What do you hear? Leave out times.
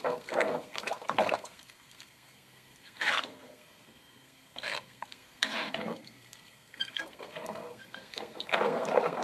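A ladle stirring lomi broth in a wok.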